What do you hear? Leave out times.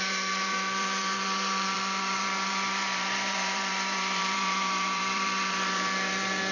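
Zenoah 23cc two-stroke petrol engine of an RC helicopter running steadily at one speed.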